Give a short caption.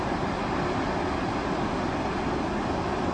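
Dettifoss, a large glacial-river waterfall, with a huge volume of water crashing into its gorge: a loud, steady rush with a deep rumble underneath.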